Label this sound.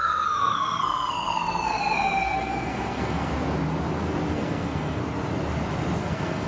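fire engine siren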